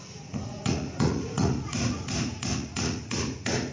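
Small wooden-handled hammer driving a nail into the frame of a solid wood door: a run of sharp, even strikes, about three a second, starting just under a second in.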